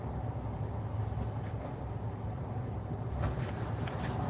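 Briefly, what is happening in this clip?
Cabin noise inside an Iryo high-speed train.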